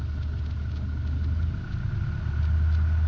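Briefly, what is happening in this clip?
Robin DR400 light aircraft's piston engine and propeller heard from inside the cabin, running at low power while taxiing.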